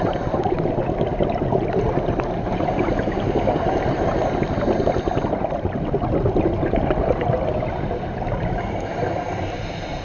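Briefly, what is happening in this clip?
Scuba divers' regulator breathing heard underwater: continuous gurgling and rumbling of exhaled bubbles.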